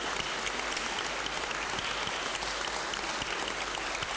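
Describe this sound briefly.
The last chord of a men's choir dies away.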